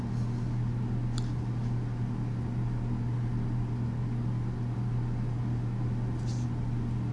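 Steady low hum with a faint hiss, the background noise of a room or a fan, with a couple of faint soft ticks.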